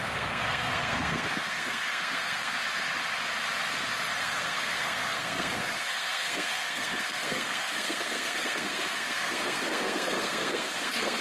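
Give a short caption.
John Deere row-crop tractor engines running steadily under load as the tractors pull corn planters.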